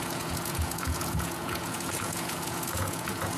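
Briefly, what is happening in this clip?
Gözleme made from filled lavash frying in oil in a nonstick pan, with a soft steady sizzle and scattered clicks and scrapes of utensils against the pan.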